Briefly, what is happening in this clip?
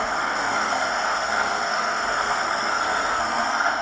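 ESU LokSound sound decoder in a Piko H0 model of a BR 118 (V 180) diesel locomotive, playing its diesel engine sound through the model's small loudspeaker.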